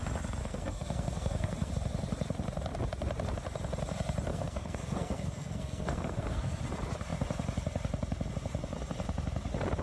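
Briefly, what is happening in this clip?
Boeing CH-47 Chinook twin-turbine, tandem-rotor helicopter running at a hover and in flight while carrying an underslung Humvee: steady fast rotor beat over turbine noise.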